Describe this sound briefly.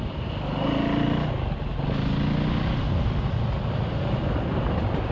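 KTM EXC 450 four-stroke single-cylinder enduro engine under way on a dirt trail, the revs rising and falling as the throttle is worked.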